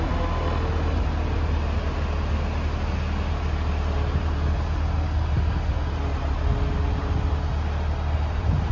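Steady low drone of the crane truck's engine running to drive the hydraulics of a Palfinger truck-mounted knuckle-boom crane while the boom moves.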